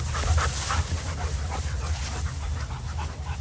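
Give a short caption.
Dogs panting hard, out of breath after running and playing, with a steady low rumble underneath.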